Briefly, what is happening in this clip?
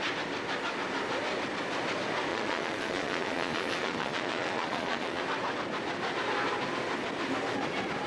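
Steam train running, the locomotive and carriage wheels on the rails giving a steady dense noise, heard from an open carriage window.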